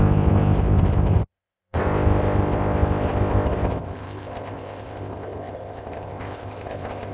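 Outboard-powered bass boat running at speed behind its 2004 Evinrude 150 HP DFI V6 two-stroke, heard mostly as heavy wind rush on the microphone with engine and water noise. It drops out for half a second about a second in and settles a little quieter about three and a half seconds in.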